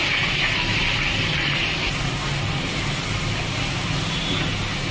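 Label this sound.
deep frying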